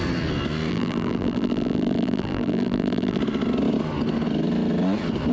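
Kawasaki KX dirt bike engine revving up and down as it is ridden along a trail, its pitch rising and falling with the throttle, with several quick throttle blips near the end. The engine is being run in on a newly fitted piston.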